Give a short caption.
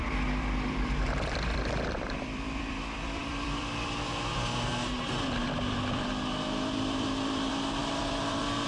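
Subaru BRZ's naturally aspirated 2.0-litre flat-four, heard from inside the cabin under hard acceleration on track.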